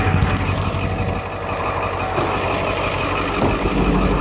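Ford 7.3 L Power Stroke V8 turbo diesel idling steadily just after a cold start at 24 °F, its low hum growing a little stronger near the end.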